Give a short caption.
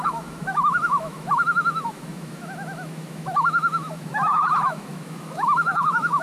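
Wild animal calls across the lake.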